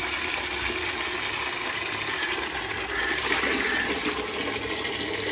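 Water running steadily from a hose.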